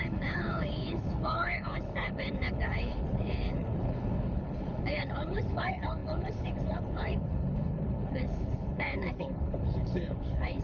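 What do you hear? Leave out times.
Steady road and engine rumble inside a moving car's cabin, with a woman talking over it.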